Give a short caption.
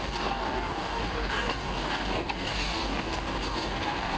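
Freight train cars rolling past close by: a steady rumble and clatter of steel wheels on the rails.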